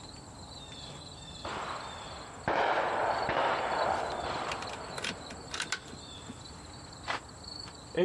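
A single shot from a .25-calibre PCP air rifle: one sharp crack about two and a half seconds in, followed by a couple of seconds of fading noise.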